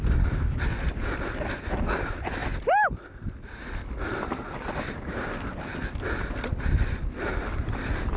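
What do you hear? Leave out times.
Mountain bike rattling and clattering over a rocky trail at speed, with steady wind noise on the camera microphone. Three short rising-and-falling squeals cut through.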